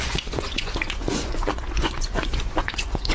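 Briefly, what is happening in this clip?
People eating braised pork and rice close to the microphone: wet chewing and lip-smacking, with occasional sharper clicks.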